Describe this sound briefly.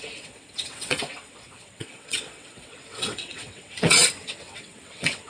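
Stainless steel plates, bowls and a spoon clinking and scraping during a meal eaten by hand, in scattered light knocks.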